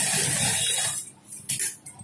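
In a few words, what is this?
sewing machine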